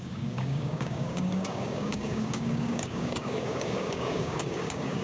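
Ride-on miniature railway train rolling past close by, with a steady rumble and its wheels clicking over the rail joints about two or three times a second.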